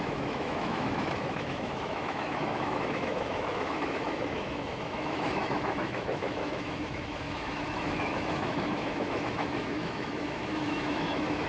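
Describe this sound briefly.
Freight train of loaded flatcars passing close by: steel wheels rolling on the rails with a steady rumble.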